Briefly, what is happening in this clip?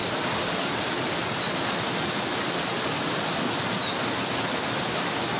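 Small rocky mountain stream splashing down a series of little falls: a steady, continuous rush of water. A few faint high chirps come through now and then.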